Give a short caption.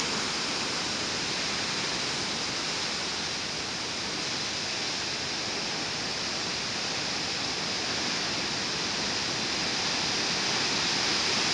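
Heavy ocean surf breaking on a rocky shore.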